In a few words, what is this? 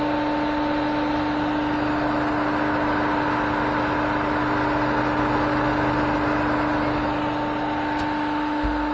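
electric motor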